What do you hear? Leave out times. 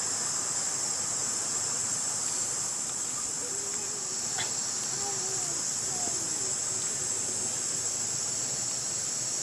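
Insects giving a steady, high-pitched drone that runs on without a break.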